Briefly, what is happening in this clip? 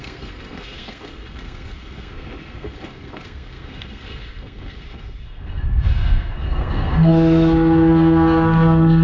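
Loaded ore train rolling past, with wheel clatter on the rails.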